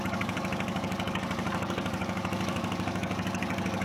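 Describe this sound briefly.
Boat engine running steadily at a constant speed, a loud, even low throb with no change in pace.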